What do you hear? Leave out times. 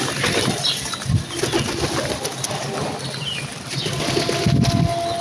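A flock of rock pigeons at close range: scattered wing flutters and flaps with now and then some cooing.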